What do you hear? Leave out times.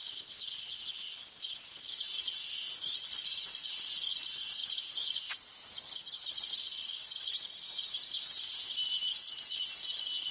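Bandsaw with a narrow blade cutting out wooden letters: a continuous high-pitched hiss and whine with wavering, chirping squeals and almost no low hum.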